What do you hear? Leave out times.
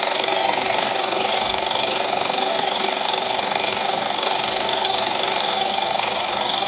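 EIKI Slim Line 16 mm film projector running: a steady, fast mechanical clatter from the film advance over an even motor whir.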